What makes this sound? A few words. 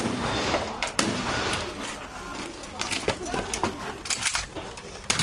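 gunshot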